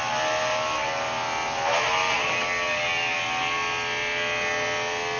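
Electric hair clippers running with a steady buzz while shaving a head of hair; the buzz wavers briefly about one and a half seconds in.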